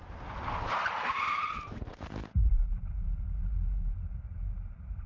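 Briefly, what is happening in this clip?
A car's tyres screech and skid, louder and louder.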